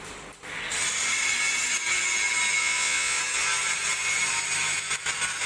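Handheld angle grinder working steel, starting suddenly about a second in and then running steadily with a high whine over a hiss.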